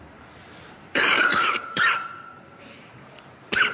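A man coughing hard close to a microphone: a fit of three coughs about a second in, the first the loudest, and one more short cough near the end.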